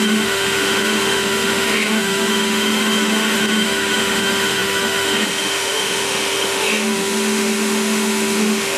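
Makera Z1 desktop CNC spindle running a 1/8-inch single-flute end mill through a wood block on the rotary fourth axis. It is a contour finishing pass on the pocket sides: a steady whine, with a lower tone that comes and goes as the cutter moves along.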